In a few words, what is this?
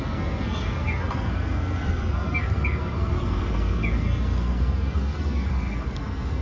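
traffic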